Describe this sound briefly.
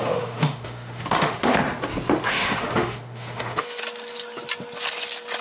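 Cardboard printer box being opened and unpacked by hand: flaps pulled up and folded back, cardboard inserts scraping and rustling.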